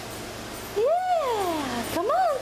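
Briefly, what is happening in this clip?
A voice making two wordless swooping calls.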